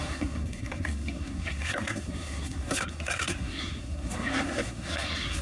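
Clear silicone mold being pulled and peeled off the object it was cast on, stuck on hard, giving faint scattered crackles and clicks as it comes away.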